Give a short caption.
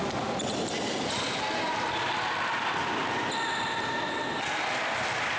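Basketball bouncing on a hardwood gym floor during play, over the steady, echoing din of a game in a large hall.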